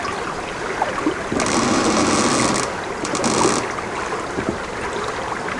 the trail of river Savasa. the place to walk with family in quarantine time